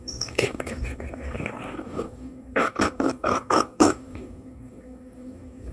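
Cats playing, with scuffling and scratching sounds. About two and a half seconds in comes a quick run of six or seven short sounds.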